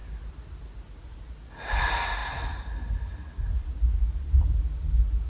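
A woman breathing out once in a soft, sighing exhalation of about a second, about one and a half seconds in, over a faint low rumble.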